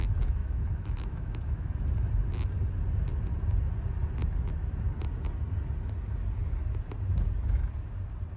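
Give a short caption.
Road and engine noise inside a moving car's cabin: a steady low rumble.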